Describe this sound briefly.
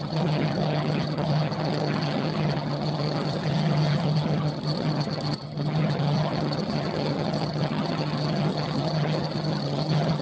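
Wind rushing over the microphone of a handlebar-mounted camera on a road bike in motion, with tyre and road rumble from the asphalt: a steady, loud rush that buffets unevenly.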